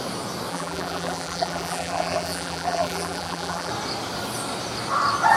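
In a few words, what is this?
rooster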